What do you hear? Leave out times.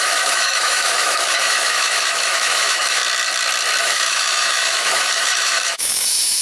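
Small bench belt grinder running with a steady whine.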